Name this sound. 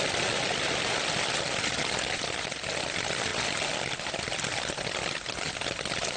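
rain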